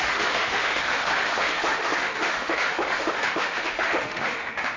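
Audience applauding: many hands clapping together at once, dying away near the end.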